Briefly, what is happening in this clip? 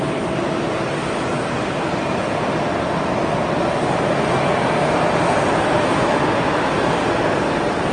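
Airbus A380-800's four jet engines on final approach for landing.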